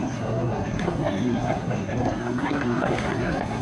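Scattered background voices of spectators and players talking and calling out, none close. There are a few short sharp clicks near the end.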